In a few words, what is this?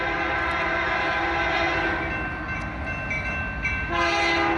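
train horn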